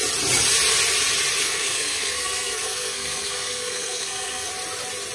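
Kitchen tap running, water splashing through frozen mixed vegetables in a plastic colander as they are rinsed. It comes on at the start, is loudest about half a second in, and shuts off near the end.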